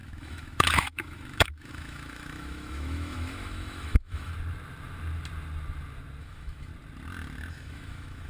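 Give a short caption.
Dirt bike engine running and revving while riding a rough dirt trail.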